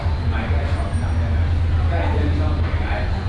湖口三元宮, Hukou Township - Walking in the temple
Walking in the temple